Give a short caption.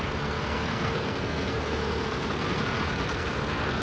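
Go-kart engine running at speed, heard loud from on board the kart, its note rising and falling as the kart drives round the track, with wind and rumble on the microphone.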